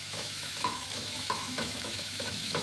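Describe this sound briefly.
Pork belly, onion and kimchi sizzling in a nonstick pot while a plastic slotted spatula stirs them, the base for kimchi soup being fried.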